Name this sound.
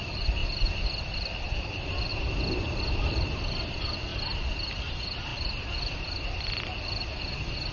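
cricket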